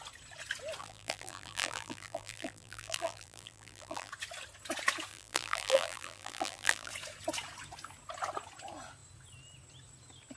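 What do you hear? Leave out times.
Small irregular splashes and trickles of water, with many light clicks and knocks of things being handled.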